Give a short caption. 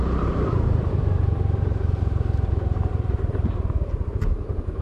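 A motor vehicle engine running continuously, with a whine that rises and falls.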